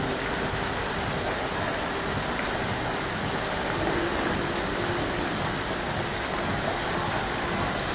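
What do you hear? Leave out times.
Jet fountain: rows of vertical jets and arcing streams of water falling into a shallow pool, a steady even rush of splashing water.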